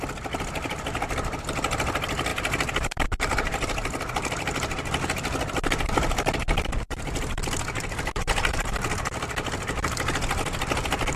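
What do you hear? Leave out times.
Radial piston engines of a P-47 Thunderbolt (18-cylinder Pratt & Whitney R-2800) and an FM-2 Wildcat (nine-cylinder Wright R-1820) running steadily on the ground, propellers turning.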